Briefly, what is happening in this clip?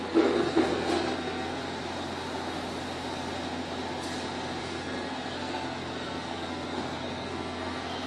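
Steady mechanical hum of workshop background noise.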